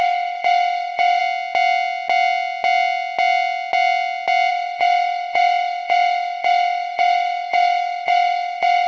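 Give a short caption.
Four cars drive past one after another, each a short rising engine swell.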